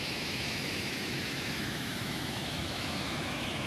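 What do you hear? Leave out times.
Mountain waterfall pouring down a rocky gorge: a steady rush of falling water.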